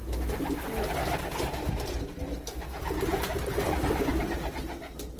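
Several homing pigeons cooing steadily in a loft, their calls overlapping.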